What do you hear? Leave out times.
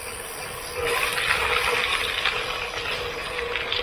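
Gravel bike riding over hard-pack gravel: the tyres crunch over loose stones with small clicks, and there is wind noise on the camera's microphone.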